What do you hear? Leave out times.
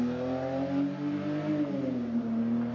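Lexus GS300's 2JZ-GE inline-six, breathing through a Tanabe Medallion Touring cat-back exhaust, accelerating away with its pitch rising.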